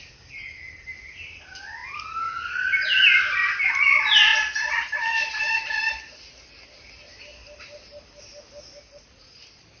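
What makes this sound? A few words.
rooster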